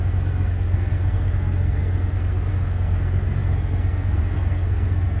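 Heavy construction equipment's diesel engine running steadily, a constant low hum with no change in pitch or load.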